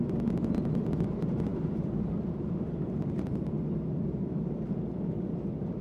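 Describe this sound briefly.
Cabin noise of an Embraer ERJ-195 airliner rolling along the runway: a steady low rumble of its turbofan engines and the rolling, fading gradually as the jet slows.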